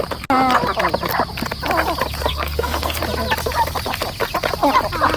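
A flock of chickens clucking while they feed, with many quick taps and clicks of beaks pecking at mash in the feed pans.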